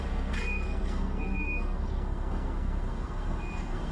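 Street noise: a steady low traffic rumble, with a few short, high-pitched tones scattered through it.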